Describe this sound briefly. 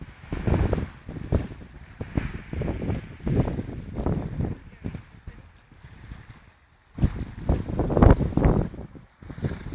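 Wind buffeting the microphone in loud, uneven gusts.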